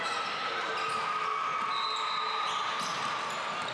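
Basketballs bouncing on a gym floor over the steady background noise of a large gym, with a brief high squeak about halfway through.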